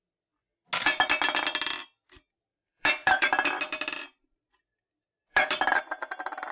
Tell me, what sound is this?
Sound effects > Objects / House appliances
tin can empty
Picking up and dropping an empty tin can on a countertop multiple times.